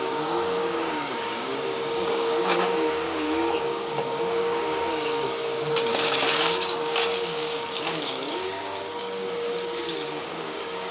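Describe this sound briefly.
Vacuum cleaner running on a rug, with a steady high motor whine and a lower hum that rises and falls.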